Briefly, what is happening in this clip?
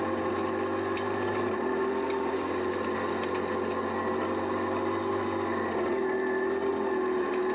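Rally car engine running hard at high revs, heard from inside the stripped cabin, its note holding fairly steady with small rises and falls, over a constant rattle and crunch of gravel under the car.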